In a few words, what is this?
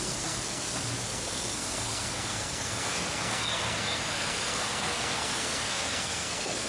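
ambient noise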